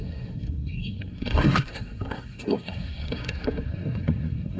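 Small clicks and knocks of fishing gear being handled aboard a plastic kayak, with one sharp knock about two seconds in.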